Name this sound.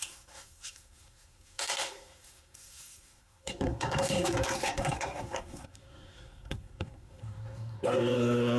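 welder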